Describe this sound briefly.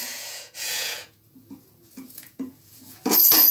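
Steel chains and iron weight plates on a loading pin clinking and jangling as the stack is lifted and set down with a chain-hung grip handle, in several separate bursts.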